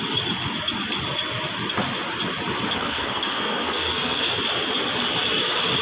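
City street traffic ambience: vehicles running on the road alongside, a steady blend of engine noise and hiss that grows slightly louder near the end.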